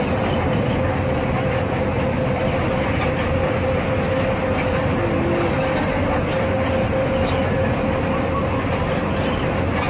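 Cabin noise of an intercity coach cruising on the highway: a steady rumble of engine and tyres with a constant whine held throughout.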